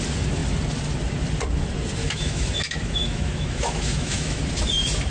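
A few sharp knocks of a cleaver on a thick wooden chopping block, about one every second or so, over a steady low rumble.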